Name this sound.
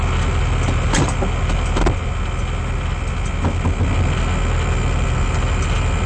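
race car engine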